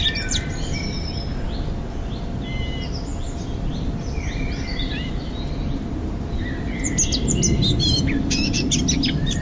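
Birds chirping and singing quietly: short scattered calls with quick pitch slides, a busier flurry about seven and a half seconds in, over a faint steady hum.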